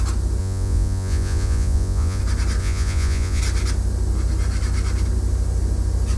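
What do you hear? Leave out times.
Water-based marker scrubbing on a foam tray plate in fast, short back-and-forth strokes, coming and going in stretches. A steady low electrical hum runs underneath.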